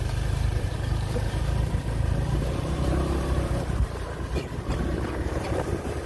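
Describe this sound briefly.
Motorbike engine running on the move.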